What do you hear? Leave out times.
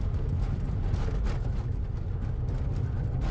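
Abarth 595's turbocharged 1.4-litre four-cylinder engine pulling hard, heard from inside the cabin over steady road and tyre rumble.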